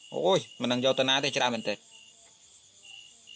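A man speaking for about a second and a half, then a pause in which a faint, high-pitched chirping repeats about three times a second, like an insect chirping in the background.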